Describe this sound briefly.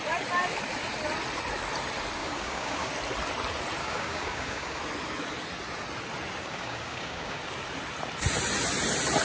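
Shallow rocky brook running over stones.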